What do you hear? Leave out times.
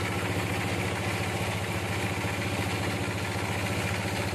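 Band sawmill running steadily with a constant low hum, its blade sawing lengthwise through a large log.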